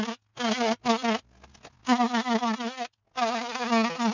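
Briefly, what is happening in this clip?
DeWalt cordless oscillating multi-tool buzzing as its blade plunge-cuts through vinyl siding and the wood behind it. The pitch wavers with the load, and the tool stops briefly several times and starts again.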